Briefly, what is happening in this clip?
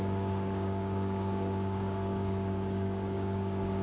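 Boat motor running steadily at constant speed under way, its drone holding one even pitch throughout.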